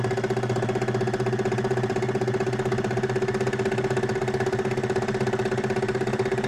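Baby Lock Embellisher felting machine running steadily, its twelve needles punching rapidly up and down through fancy fabric with a steady hum and a fast, even chatter.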